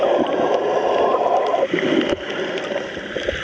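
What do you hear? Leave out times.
Underwater sea noise, a steady rushing and gurgling of shallow water, heard through the sealed body of a submerged waterproof compact camera.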